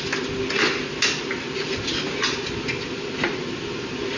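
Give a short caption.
Irregular hard plastic knocks and clicks as the radiator cooling-fan assembly is worked and pushed into place by hand.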